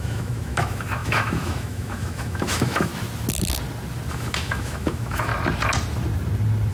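Clicks and knocks from the caster-wheel height adjusters of a Lagler Flip floor edger, turned and set by hand, with one sharp knock about three seconds in. The wheels are being raised to ease a cut that is too steep at the edge.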